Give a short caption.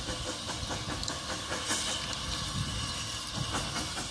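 1898 Blanc-Misseron steam tram locomotive approaching.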